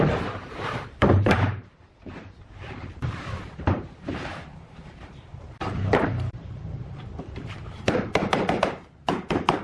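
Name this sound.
wooden boards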